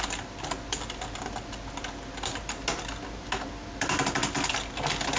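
Computer keyboard keys clacking as code is typed: scattered single keystrokes at first, then a quick run of keystrokes about three and a half seconds in.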